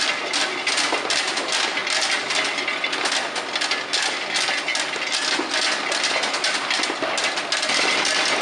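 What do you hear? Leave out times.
Hard sweets clattering through a running sweet grading machine: a dense, continuous rattle of many small clicks as the pieces tumble over its rotating spiral rollers and drop into the bin.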